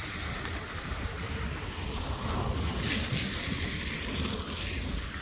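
Wind buffeting the phone's microphone: a steady rushing noise with an uneven low rumble.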